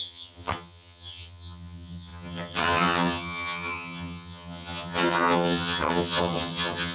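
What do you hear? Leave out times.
Metal wheelbarrow parts, a steel tray and a tubular frame, being handled and set down on concrete, giving knocks and long noisy scraping clatters.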